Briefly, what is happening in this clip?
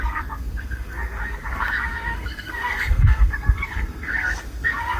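Pink-footed geese calling: a steady chatter of many overlapping high honks from a skein. Low thumps on the microphone come now and then.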